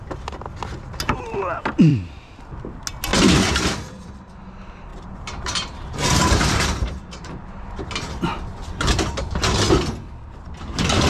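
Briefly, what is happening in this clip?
Metal scrap being handled and loaded: a small pedal exerciser carried and set down on a pile of metal shelving and frames.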